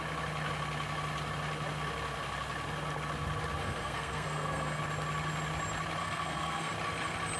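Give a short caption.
Heavy diesel engines of a log loader and a logging truck running steadily.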